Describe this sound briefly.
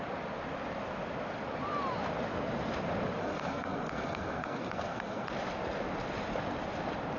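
Steady wash of shallow sea water and wind, with splashing as dogs run and play in the shallows.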